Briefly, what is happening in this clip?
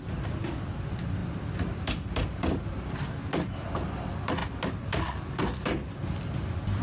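Hammer nailing a thin wooden board onto a wooden frame: sharp blows in quick groups of two or three, about fourteen in all, over a steady low hum.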